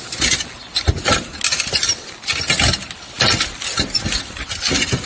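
Footsteps on concrete roof tiles: irregular light knocks and clinks with some rubbing, one sharper knock about three and a half seconds in.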